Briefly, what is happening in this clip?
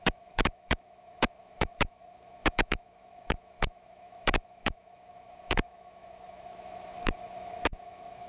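Crackling static on the aircraft's intercom recording: many loud, irregular clicks over a steady hum and hiss.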